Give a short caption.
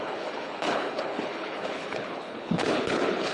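Fireworks going off.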